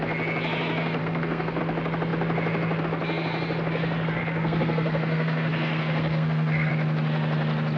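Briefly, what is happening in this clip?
A light helicopter's engine and rotor running steadily.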